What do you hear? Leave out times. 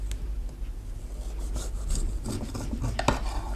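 A large kitchen knife sawing down through a sugar-glazed lemon bundt cake, an irregular rasping scrape.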